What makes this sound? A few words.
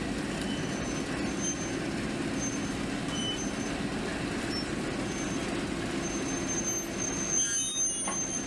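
diesel locomotive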